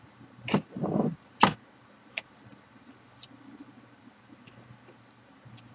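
A graphics card with a liquid-cooler pump block attached is moved and set down on a desk: a knock, a brief rustle, then a sharper knock. After that come a few light clicks and taps as the parts are handled, and a small knock near the end.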